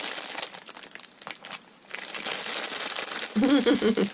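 A plastic bag crinkling as it is handled, in two stretches: one that stops within the first second and another that starts about two seconds in.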